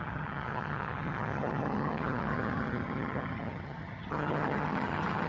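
Road traffic on the highway alongside: cars driving past in a steady rush. About three and a half seconds in it suddenly gets louder.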